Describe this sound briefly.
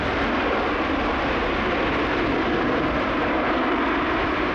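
Airbus A330 jet engines after touchdown.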